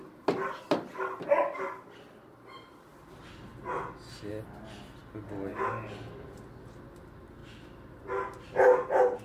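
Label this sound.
dog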